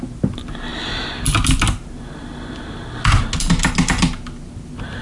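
Computer keyboard typing in several short bursts of keystrokes with brief pauses between them.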